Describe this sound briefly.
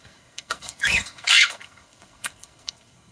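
A quaker parrot and a green-cheeked conure bathing in a bowl of water.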